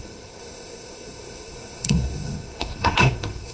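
Small steel fly-tying scissors trimming a stray fiber at the fly's head: light clicks, then a sharp double click a little over two and a half seconds in.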